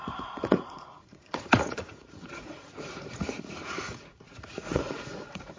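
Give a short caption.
Leather handbag being handled and its flap lifted open.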